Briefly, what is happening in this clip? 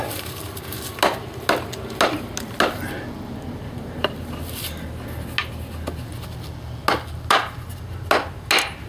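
Wooden baton repeatedly striking the spine of a Tops Fieldcraft knife, driving the blade down to split a short juniper log.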